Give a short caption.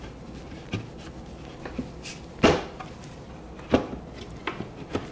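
Wooden cabinet panels being fitted together by hand: scattered knocks and clicks as the boards bump and their metal knock-down connector posts seat.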